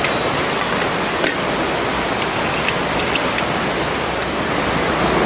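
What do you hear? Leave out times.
Steady rushing background noise, with scattered light metallic clicks and taps as the parts of a camping gas stove are handled and its pot supports folded out.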